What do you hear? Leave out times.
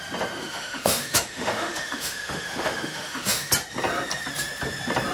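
Blackstone hit-and-miss oil engine running.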